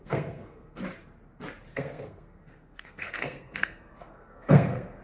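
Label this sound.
thuds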